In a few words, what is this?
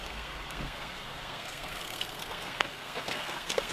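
river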